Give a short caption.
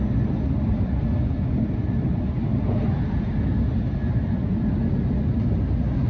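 Steady running noise inside an N700S Shinkansen car at speed, a constant low rumble.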